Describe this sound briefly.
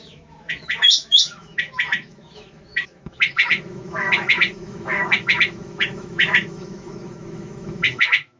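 Common quail calling.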